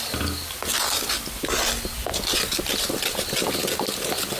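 Wooden stirrer working through jaggery melting in a little water in a brass uruli, knocking and scraping against the metal sides in many irregular clicks.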